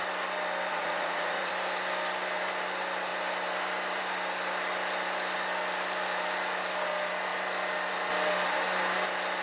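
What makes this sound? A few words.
engine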